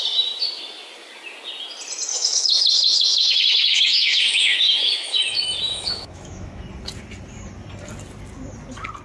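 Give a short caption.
Small birds calling in bouts of rapid chattering trills, three main bouts.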